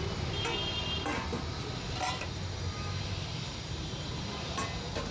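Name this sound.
traffic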